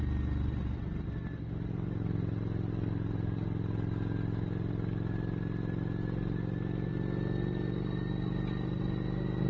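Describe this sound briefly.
Cruiser motorcycle engine running steadily at road speed, heard from the rider's seat with wind and road noise. The engine note climbs slowly.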